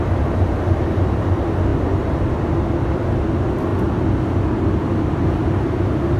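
Steady hum and rumble of a railway station platform with passenger trains standing, carrying one continuous droning tone.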